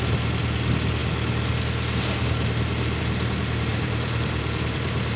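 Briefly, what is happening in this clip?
Boat engine running steadily.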